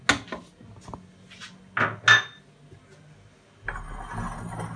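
Sharp clinks of a spoon knocking against the food processor's bowl while butter is added, in two pairs: one right at the start and one about two seconds in. Near the end comes about a second of duller clatter and rustling on the countertop.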